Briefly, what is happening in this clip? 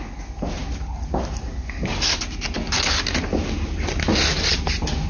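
Footsteps and scattered light knocks in a small room.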